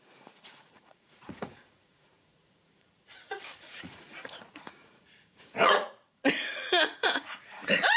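A basenji giving several short pitched calls in quick succession in the second half, the longest rising and falling in pitch near the end, after a quieter stretch with a single knock.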